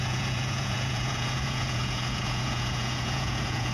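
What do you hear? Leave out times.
Case IH combine running steadily while harvesting soybeans: its diesel engine working under load together with the threshing machinery, a steady low hum with no change in speed.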